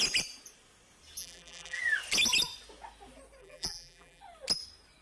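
Lovebirds calling: short, sharp, shrill screeches, some in quick pairs, about one every second, the loudest a bit under two and a half seconds in.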